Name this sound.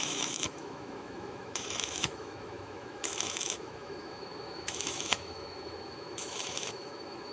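welding arc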